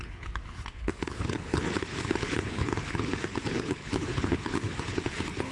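Aerial fireworks going off: a sharp bang about a second in, then dense, rapid crackling and popping of bursting shells.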